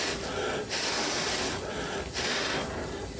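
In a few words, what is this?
breath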